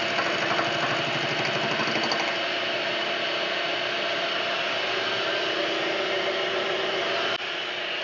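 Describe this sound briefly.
Milling machine running a 1/8-inch corner-rounding end mill, cutting a radius along the edge of a metal bar: a steady machine whine with cutting noise.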